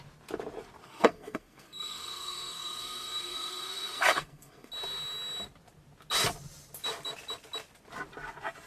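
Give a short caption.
Cordless drill running: two steady runs with a thin high whine early on.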